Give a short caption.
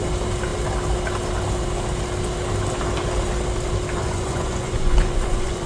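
Pot of water boiling on a portable gas stove as a water bath, melting a jar of candle wax.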